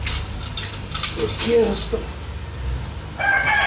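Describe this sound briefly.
A fishing reel being cranked to fill it with braided line.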